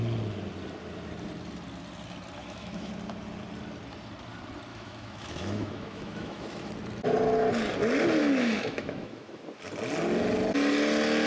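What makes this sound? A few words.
tractor engine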